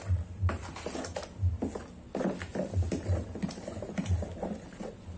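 A spoon stirring thick fresh-corn tamal dough in a plastic basin, with irregular knocks and stirring noises against the bowl.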